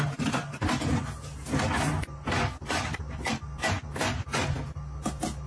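Aluminium drink cans clicking onto a plastic under-shelf can holder and small plastic drink bottles being set down in a clear acrylic fridge bin: a quick run of light clacks and taps, several a second.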